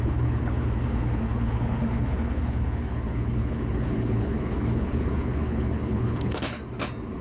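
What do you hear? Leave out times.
Metal hand tools clinking and clanking in a metal cantilever toolbox as they are rummaged through.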